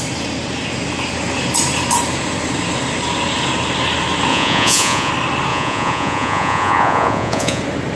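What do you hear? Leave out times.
Cimbali espresso machine's steam wand frothing milk in a metal pitcher.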